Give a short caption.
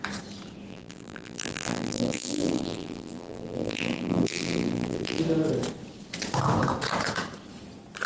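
Plastic egg-shaped candy capsule handled and opened, with sharp plastic clicks and taps, and the foil seal on its chocolate cream cup crinkling and tearing as it is peeled back.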